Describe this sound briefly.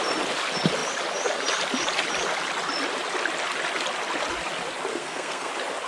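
Shallow stream rushing over stones close by, a steady water noise.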